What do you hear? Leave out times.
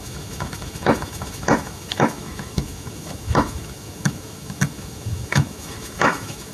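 Small screwdriver clicking against the tiny screws and metal shield plate over an iPhone 5's display connectors while the screws are undone: about ten sharp, irregularly spaced clicks.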